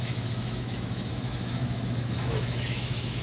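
A steady low mechanical hum that holds an even pitch and level throughout.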